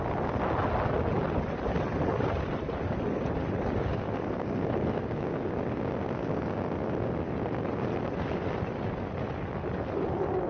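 Wind rushing steadily over the microphone aboard a sailboat out on the water, with waves washing past.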